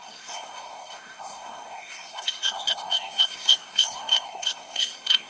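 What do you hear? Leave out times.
Birds calling.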